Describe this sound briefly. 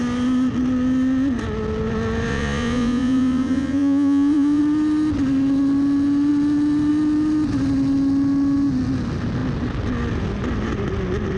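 Ligier JS53 Evo3 race car's engine heard from the cockpit, pulling hard through the gears: its pitch climbs and drops suddenly at each quick upshift.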